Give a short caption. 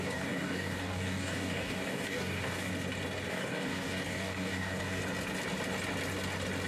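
Kubota DC-70 Plus rice combine harvester running steadily under load as it cuts and threshes rice: a loud, deep engine hum with the whir of its machinery.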